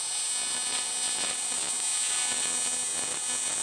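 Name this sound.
TIG welder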